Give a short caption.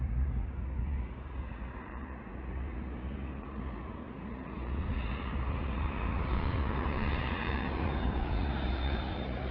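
Two rear-mounted Pratt & Whitney JT8D turbofans of a McDonnell Douglas MD-82 airliner on landing approach with gear down: a steady jet rumble with a thin whistling whine.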